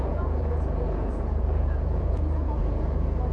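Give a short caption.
Steady low rumble of a river cruise boat under way, its engine drone mixed with wind over the open deck, with passengers chattering in the background.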